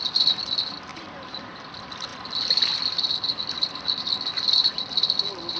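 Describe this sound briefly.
Insects trilling steadily at one high pitch, with brief breaks now and then.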